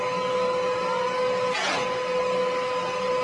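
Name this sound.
machine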